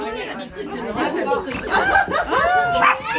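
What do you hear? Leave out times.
Excited chatter of young children and adults talking over one another.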